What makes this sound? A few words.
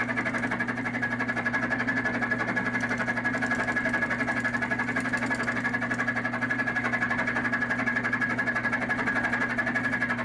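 milling machine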